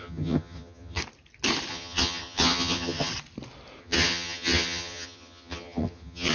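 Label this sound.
footsteps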